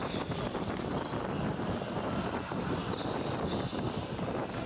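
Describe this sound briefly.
Basketball bouncing on a hard court amid players' running and shuffling footsteps during a pickup game.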